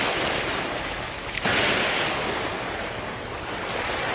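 Sea waves surging and washing over shoreline rocks, with one sharp click about one and a half seconds in, followed by a louder surge. The angler takes the swell for the wake of a ferry that probably passed a little earlier.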